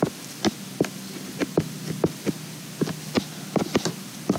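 Stylus tapping and stroking on an iPad's glass screen during handwriting: irregular soft clicks, two or three a second, over a faint steady low hum.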